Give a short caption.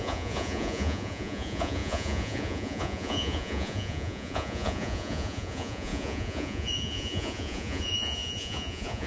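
A long train of Drax biomass hopper wagons rolls steadily past behind a Class 60 diesel, wheels clattering over the rail joints.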